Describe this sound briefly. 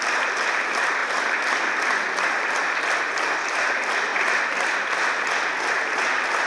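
Theatre audience applauding steadily, the clapping falling into a regular beat.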